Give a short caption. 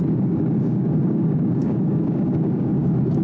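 Steady, loud cabin noise of an Airbus A330-200 airliner in flight, heard from a window seat over the wing: an unbroken rumble of engines and airflow, strongest in the low range, holding an even level throughout.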